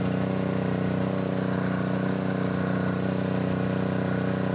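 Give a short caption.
Small gasoline engine running steadily at a constant speed.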